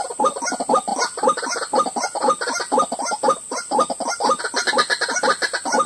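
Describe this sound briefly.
White-breasted waterhens calling.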